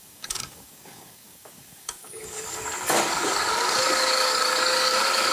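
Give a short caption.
Small milling machine with a drill chuck: a few light clicks and knocks of handling.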